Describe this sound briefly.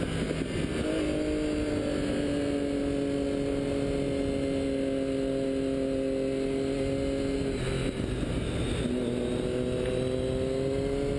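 Triumph Daytona 675's three-cylinder engine pulling up a winding mountain road, heard over a steady rush of wind.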